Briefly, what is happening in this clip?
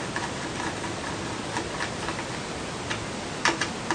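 Small screwdriver driving screws into the cooling fan of an Acer Revo RL100 mini PC: irregular light metallic clicks and ticks.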